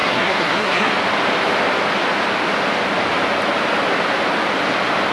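Steady rushing hiss of water from a passing container ship's bow wave and wake.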